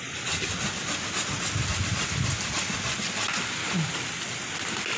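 Hand saw cutting through a red waru (sea hibiscus) branch below its air layer, with a few sharper knocks about three and a half seconds in and twice near the end.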